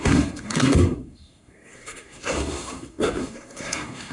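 Cardboard box being opened by hand, its flaps and lid scraping and rustling: two loud bursts in the first second, then a few softer rubs.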